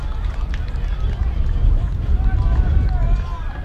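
Distant shouts and calls of rugby league players on the field, over a constant low rumble of wind on the microphone.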